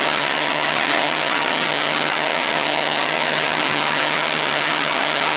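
Steady rushing noise inside a MiG-21 jet fighter's cockpit in flight, airflow over the canopy mixed with the turbojet engine, with a faint steady whine.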